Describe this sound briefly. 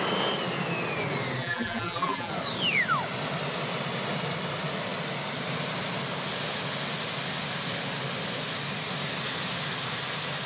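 Light modified pulling tractor's gas turbine engine running at full power under load.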